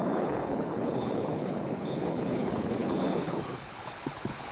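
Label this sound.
car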